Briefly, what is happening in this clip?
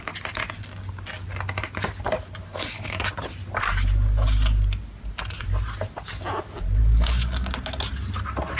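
Glossy pages of a hardback book being turned by hand, rustling and flapping in several bursts, with a couple of dull low bumps in between as the book is handled.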